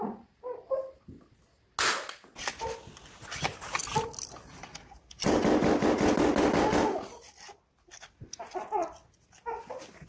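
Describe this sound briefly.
Hand staple gun firing.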